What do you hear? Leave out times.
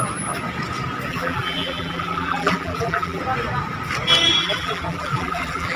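Street ambience: a murmur of voices and traffic noise.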